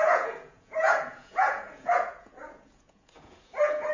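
Nursing newborn puppies whining and squeaking in short, pitched cries, about two a second, with a pause before one more cry near the end.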